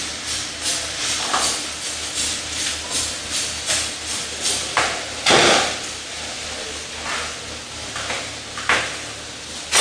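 Knives chopping and knocking on cutting boards as fish is cut up by hand, in irregular strokes with a few louder knocks around the middle and near the end. A steady low hum runs underneath.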